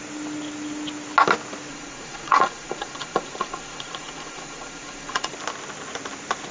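Screwdriver turning the worm-drive screw of a metal hose clamp on a rubber pipe coupler: faint, irregular small clicks. Before it, two sharper knocks about one and two seconds in as the parts are handled.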